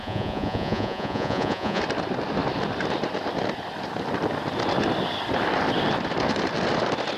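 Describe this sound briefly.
John Deere combine harvester running steadily as it cuts wheat, its engine and threshing machinery making a dense, continuous noise, with wind buffeting the microphone.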